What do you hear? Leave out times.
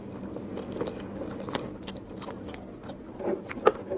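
A person eating curry and rice by hand close to the microphone: steady wet chewing and mouth clicks, with a few louder bites standing out.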